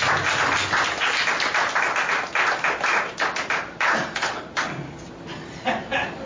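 Congregation applauding, a dense patter of many hands that thins out about four and a half seconds in to a few last scattered claps.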